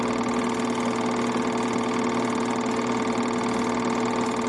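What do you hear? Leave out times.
Film projector running: a steady mechanical whir with a fixed, unchanging hum that does not vary at all.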